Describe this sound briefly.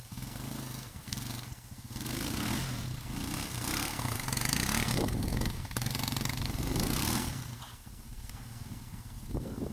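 Four-wheeler ATV engine revving hard again and again, its pitch rising and falling as the quad spins and slides in the snow.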